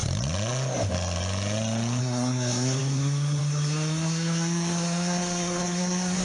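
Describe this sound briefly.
Small 4x4 off-roader's engine revved hard as it pushes through a deep mud-and-water pit.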